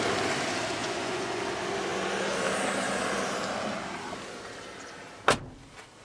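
A passing motor vehicle, loud at first and fading away over about five seconds, then a single sharp thump near five and a half seconds in.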